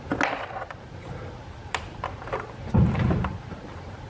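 Plastic electrical connectors being unplugged from the ignition coil packs of a 2.4L four-cylinder engine. There is a sharp click of a connector's press tab less than half a second in, then a few fainter clicks and handling sounds of the wiring.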